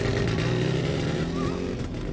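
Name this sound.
motorcycle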